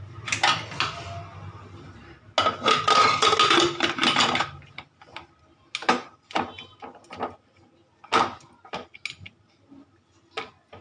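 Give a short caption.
Aluminium pressure cooker being handled on a stovetop and its lid fitted and locked: scattered metal clinks, knocks and scrapes.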